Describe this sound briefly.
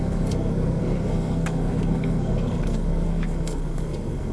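A man chewing a mouthful of sub sandwich on toasted, crunchy bread: small crunches and mouth clicks scattered throughout.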